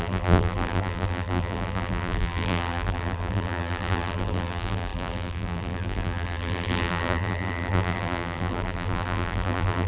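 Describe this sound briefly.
1999 Yamaha YZF-R6's inline-four engine running at a steady cruise, with wind rushing over the microphone.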